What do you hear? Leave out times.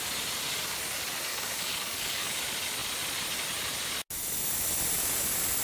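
Nozzle of a COMMANDO dry ice blasting machine hissing steadily as it blasts dry ice in compressed air to strip asphalt buildup from paving equipment.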